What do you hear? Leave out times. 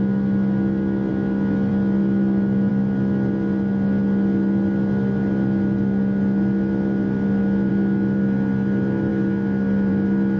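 Boeing 757-200's turbofan engines at climb power, heard from inside the cabin over the wing.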